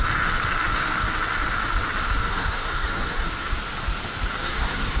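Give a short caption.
Mountain bike rolling over tarmac and paving: a steady tyre hum with low rumble.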